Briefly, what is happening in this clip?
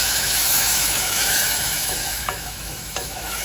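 Chili flakes and onion in sesame oil sizzling in a pot, a splash of water just added, the sizzle slowly dying down as a wooden spoon stirs them. The spoon gives a few light knocks against the pot.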